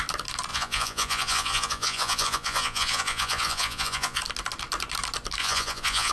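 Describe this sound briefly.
Continuous fast typing on a Filco Majestouch TKL mechanical keyboard with Cherry MX Brown tactile switches and ABS keycaps.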